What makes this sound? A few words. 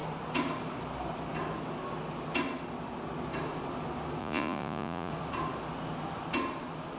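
ticking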